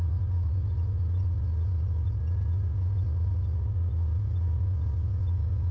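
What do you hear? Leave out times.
Steady low rumble of a tractor pulling a square hay baler through the field, a constant machine drone with faint steady whines above it.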